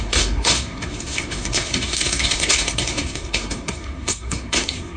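Small paper sachet of baking powder crinkling and ticking as it is opened and emptied over a glass bowl. A few sharp crinkles come in the first second, followed by scattered lighter ticks.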